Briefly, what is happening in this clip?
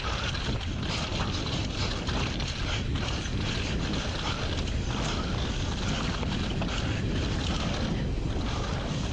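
Wind buffeting the microphone of a downhill mountain bike's onboard camera at race speed, over the noise of tyres on a dry dirt trail. Short knocks and rattles come through from the bike as it hits bumps.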